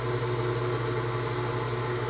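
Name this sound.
machine motor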